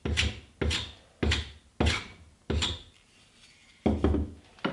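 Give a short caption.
Bench plane chamfering the edges of a pine frame piece.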